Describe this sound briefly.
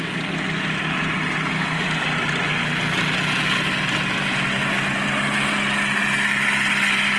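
Tank engines running: an M24 Chaffee, powered by twin Cadillac V8s, drives with a steady engine note and a wavering higher squeal.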